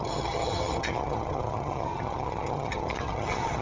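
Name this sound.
background noise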